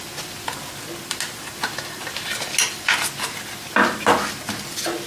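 Light metallic clicks and clinks from a solid copper Zippo lighter with a black-plated steel insert being lifted out of its presentation box and handled, with two louder clicks close together about three-quarters of the way through.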